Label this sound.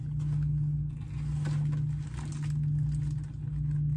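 plastic bag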